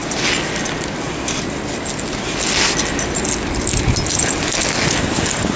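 Small metal pieces on a Siberian husky's collar and lead jingling and clinking as the dog moves about. The clinks come scattered at first, then crowd together from about one and a half seconds in and thin out near the end.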